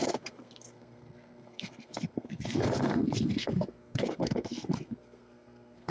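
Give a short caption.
A sealed cardboard shipping case of trading-card boxes being handled on a table: scattered knocks, taps and scrapes as it is slid, tipped up and set back down.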